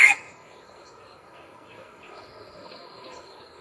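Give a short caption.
Red junglefowl roosters crowing.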